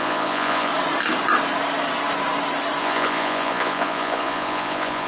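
Two quick light clicks of small hand tools being picked up and handled at a soldering bench, about a second in, over a steady background hum.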